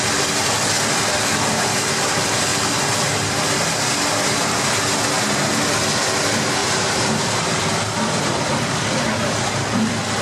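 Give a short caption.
Vaporetto water bus under way: its engine drones steadily beneath a constant wash of water noise.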